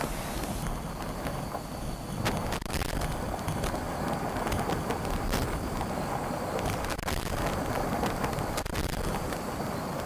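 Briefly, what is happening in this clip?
Merapi volcano's glowing rockfalls and lava avalanches making a steady deep rumble with scattered sharp cracks, swelling louder a few times.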